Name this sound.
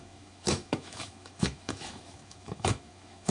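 slime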